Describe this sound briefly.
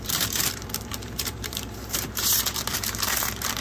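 Clear plastic kit packaging and paper crinkling and rustling as scrapbooking kits are handled, with irregular small clicks and crackles.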